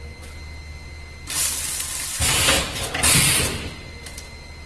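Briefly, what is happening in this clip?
Automatic doypack packing machine with a combination weigher running its packing cycle.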